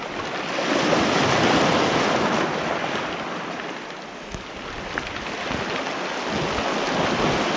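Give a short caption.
Small sea waves washing up and back over a pebble beach.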